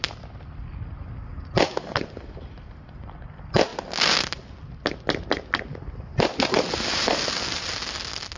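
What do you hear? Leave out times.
Brothers Pyrotechnics 'Bling Bling' 200 g consumer firework cake firing.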